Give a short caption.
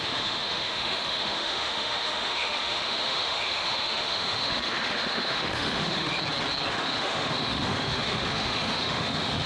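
Steady rain drumming on a tin roof.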